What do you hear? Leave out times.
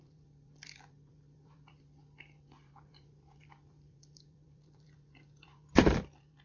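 Close-up eating sounds: crunchy bites into a crispy-pastry hazelnut cream cheese tart and chewing.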